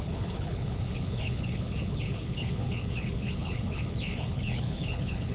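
Steady low rumble of a railway breakdown crane's engine running, with a bird chirping over it in a quick run of short, high, falling chirps that stops shortly before the end.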